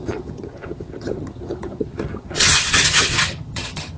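Handling noise of hands working with a cork bag and small metal rivet parts on a cutting mat. It is faint at first, then comes about a second of louder rustling and scraping near the end.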